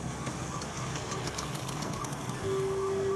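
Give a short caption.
A siren going in a fast repeating rise-and-fall.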